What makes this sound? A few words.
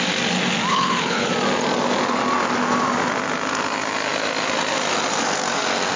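go-kart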